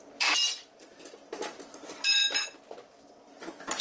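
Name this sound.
gas torch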